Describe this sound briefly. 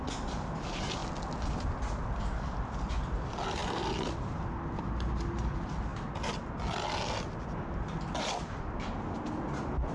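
Steel brick trowel scraping mortar.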